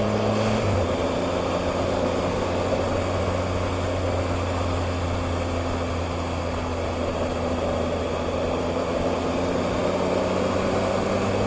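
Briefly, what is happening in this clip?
Motorcycle engine under way with wind noise.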